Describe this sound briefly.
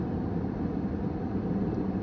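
Steady, low rushing noise of a jet airliner in cruise, engines and airflow heard from inside the passenger cabin.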